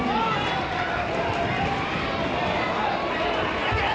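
Spectators and corner coaches shouting over each other throughout a full-contact karate bout, many voices at once, with a dull thump near the end.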